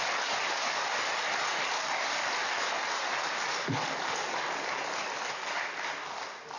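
Members of parliament applauding, a steady clapping that dies away near the end.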